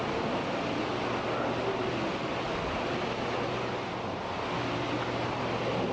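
Steady rushing background noise with a faint low hum, even in level throughout.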